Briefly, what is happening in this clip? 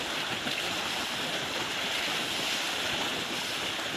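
Water rushing and splashing against a small sailboat's hull as it sails, with spray washing over the deck.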